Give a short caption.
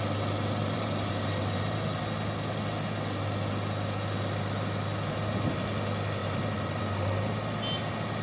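Diesel engines of a JCB 3DX backhoe loader and tipper lorries running.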